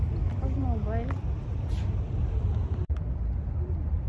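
Steady low outdoor rumble, with a person's voice heard briefly about a second in. The sound drops out for an instant about three seconds in.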